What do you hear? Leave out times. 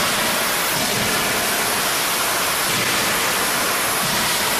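Loud, steady machinery din of a forging shop's presses, an even hiss-like roar in which no single press blow stands out.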